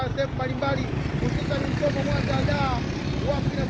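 A man talking over a steady low rumble of a vehicle engine.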